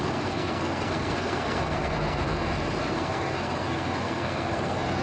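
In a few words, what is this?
lathe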